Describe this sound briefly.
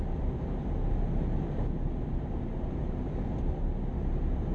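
Heavy earthmoving machinery's diesel engine running steadily, loud and low-pitched, with no distinct knocks, revs or changes.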